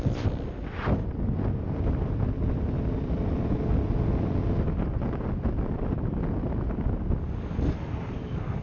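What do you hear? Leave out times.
Dirt bike engine running under way, buffeted by wind rush on the helmet-mounted microphone.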